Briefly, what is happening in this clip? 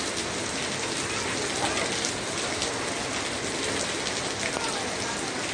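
Rain pouring steadily onto standing floodwater on a paved lane: a dense, even hiss of drops splashing into the water.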